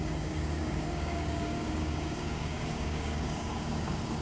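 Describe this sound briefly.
Diesel engines of heavy earthmoving machines running steadily: a Komatsu D31P crawler dozer working close by and a Bomag BW211D-40 road roller.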